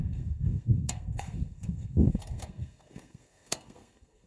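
Steel woven fence wire being worked and wrapped with a hand tool: a few sharp metal clicks, over low muffled rumbling and thumps for the first three seconds.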